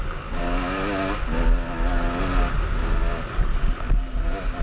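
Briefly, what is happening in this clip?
KTM EXC two-stroke enduro motorcycle engine revving up and down over and over as the bike is ridden over rough trail, with wind buffeting the helmet microphone and scattered knocks and rattles from the bike.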